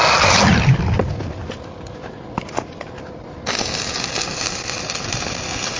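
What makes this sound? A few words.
arc welder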